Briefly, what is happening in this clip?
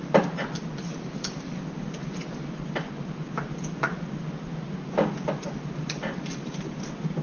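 Irregular light clicks and metallic taps from hands fitting small parts on a motorcycle engine's aluminium casing, about a dozen scattered through, with no steady rhythm.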